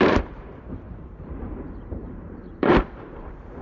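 Two loud explosions, one right at the start and a second nearly three seconds later, each followed by a rolling rumble.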